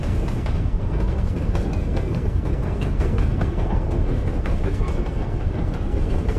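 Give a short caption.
Freight cars of a long train rolling past close by, their steel wheels clicking over the rails in a steady clickety-clack with a low rumble underneath.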